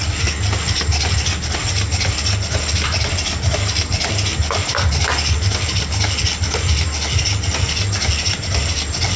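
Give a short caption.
Stanford Pupper quadruped robot walking on a hard floor: its servo motors whir and buzz while its feet tap in quick, continuous clicks.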